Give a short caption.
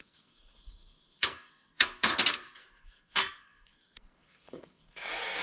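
A power drill running into wood in two long runs, its motor pitch rising and falling as it loads.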